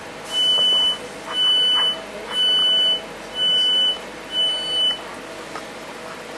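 Train door-closing warning: five high, steady beeps, each about half a second long, sounding about once a second, with the last one shorter and broken.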